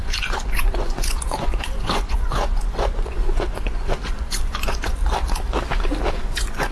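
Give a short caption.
Close-miked chewing with the mouth closed, a dense run of irregular small clicks as a mouthful of shrimp is chewed.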